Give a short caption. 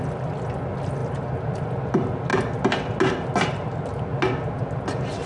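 A plastic slotted spoon stirring a wet ground-beef and vegetable stew in a pan.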